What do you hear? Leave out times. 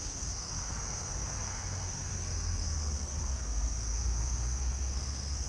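Steady chorus of crickets: a constant high-pitched trill with faint, evenly repeated chirps over it, above a low rumble.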